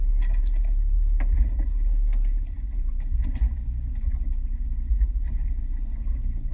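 Steady low rumble of a small aluminium fishing boat at sea, with a few short knocks and clicks on the boat in the first few seconds.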